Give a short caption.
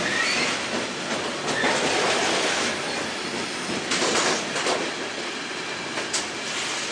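Freight train of tank wagons rolling past close by: steady wheel rumble and clatter.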